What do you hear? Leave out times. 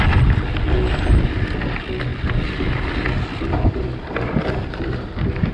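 Mountain bike rolling fast down a dirt trail, with wind rushing over the microphone and the knocks and rattles of the bike over bumps.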